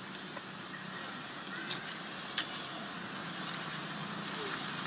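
Steady outdoor background noise, a low hum under a high hiss, with two short clicks about two seconds in.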